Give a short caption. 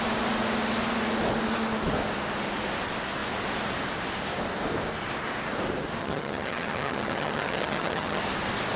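Electric motor and propeller of a Mako flying wing running steadily, heard from the camera riding on the aircraft, with a loud rush of wind over the microphone.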